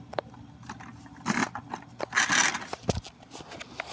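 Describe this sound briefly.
Close handling noise: scraping and rustling with sharp clicks.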